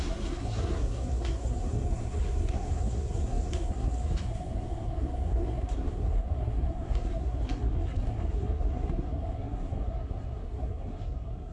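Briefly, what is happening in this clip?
Riding inside an Amtrak passenger car: a steady low rumble of the train rolling on the rails, with a constant hum and scattered light clicks and rattles.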